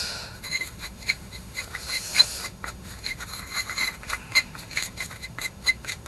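A stirrer mixing rubber powder and glue into a thick repair paste in a small metal cup, scraping round the cup and clinking on it many times, each clink ringing briefly. The scraping is loudest near the start and again near the end.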